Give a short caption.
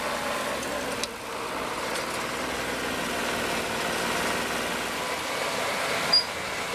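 The four-cylinder GM diesel engine of a 1945 Allis-Chalmers HD-7 crawler tractor running steadily as the tractor drives and turns, its note shifting slightly now and then.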